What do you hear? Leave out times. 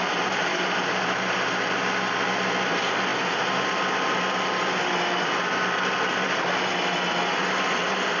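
Kubota MX5100 tractor's diesel engine running steadily while it powers the BH92 backhoe's hydraulics, lowering the stabilizer legs and starting to dig.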